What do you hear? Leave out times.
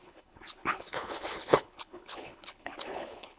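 Close-miked eating: noodles slurped in about four long bursts, with chewing and crisp bites and mouth clicks between them.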